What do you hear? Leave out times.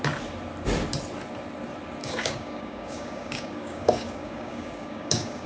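Metal fork mixing a soft mash of grated potato, tomato and green onion in a bowl: quiet squishing with scattered clicks and scrapes of the fork against the bowl.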